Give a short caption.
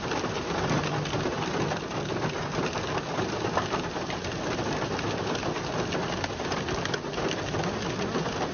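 Heavy rain mixed with hail pelting the ground: a dense, steady hiss with many small ticks.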